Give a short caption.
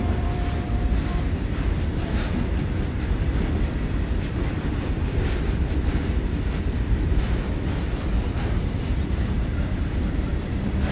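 Freight train of BTPN tank wagons rolling slowly past while climbing a steep grade.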